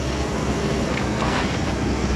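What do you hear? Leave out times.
Takeuchi TB2150 excavator running steadily while its bucket and thumb tear down a wood-framed house.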